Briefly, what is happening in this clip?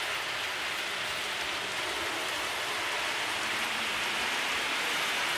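O gauge model trains running on three-rail track: a steady whir of motors and gears with metal wheels rolling on the rails.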